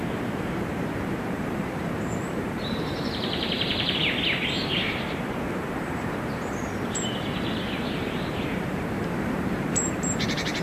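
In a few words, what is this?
bird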